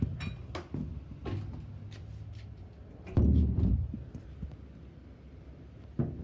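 A run of knocks and clicks, with one heavy thump a little before three and a half seconds in and two sharper knocks near the end.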